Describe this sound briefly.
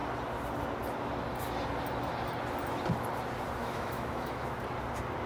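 Steady low background rumble and hum.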